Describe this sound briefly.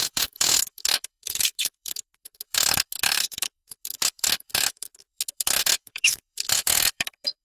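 Rapid, irregular scraping, clinking and knocking of a hand tool against thin rusty sheet steel as the leftover lip of a VW Beetle's old floor pan is chipped and pried out of the tunnel. The sound comes in short chopped snippets with dead silence between them.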